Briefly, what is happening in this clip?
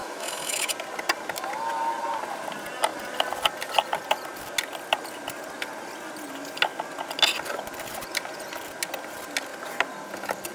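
Wood and tools being handled by hand: irregular light clicks, taps and knocks of boards, a track-saw rail and clamps being moved and set.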